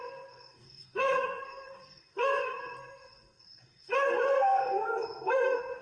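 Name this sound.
dog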